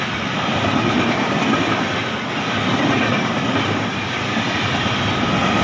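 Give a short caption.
Coaches of the Geetanjali Superfast Express rushing past at speed.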